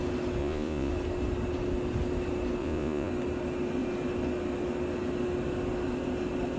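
Stationary 115 series electric train humming steadily at the platform: a constant mid-pitched hum from its running auxiliary equipment over a low rumble. It cuts off abruptly near the end.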